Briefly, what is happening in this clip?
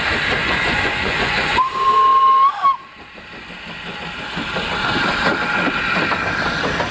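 Avonside saddle tank steam locomotive standing with steam hissing.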